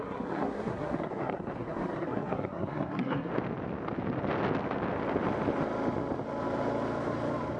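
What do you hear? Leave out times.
ATV engine running steadily while riding over a gravel track.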